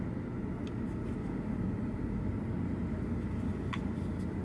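Steady low rumble inside a car's cabin with the car idling, and a faint click about four seconds in as the handheld gimbal camera is handled.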